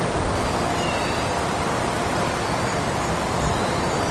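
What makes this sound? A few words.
birds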